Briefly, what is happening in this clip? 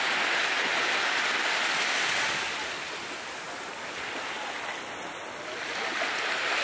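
Small sea waves breaking and washing up the shore.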